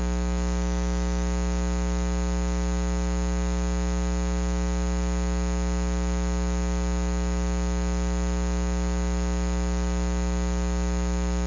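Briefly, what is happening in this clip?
Steady electrical mains hum with a dense stack of overtones and a faint hiss underneath, unchanging throughout.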